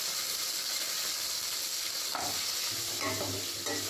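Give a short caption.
Boiled mutton pieces hitting hot oil and fried onions in an aluminium kadai.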